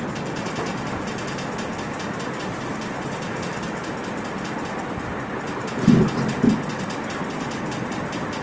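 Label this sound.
machine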